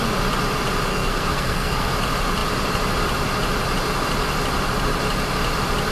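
Steady hum of an idling motor vehicle engine, unchanging throughout.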